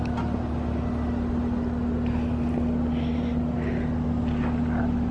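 A steady mechanical hum with one constant droning tone over a low rumble.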